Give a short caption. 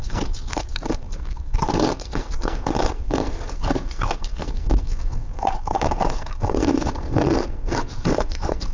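A person crunching and chewing buckwheat ice and frost ice.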